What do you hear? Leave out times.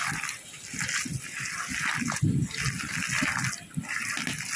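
Hand kneading a thick, wet soybean and gram-flour batter in a bowl: soft squelching and squishing in an uneven rhythm.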